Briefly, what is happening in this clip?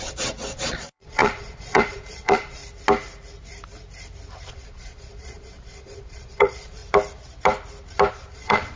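Hand saw cutting through a wooden log in steady, rapid strokes, which stops abruptly.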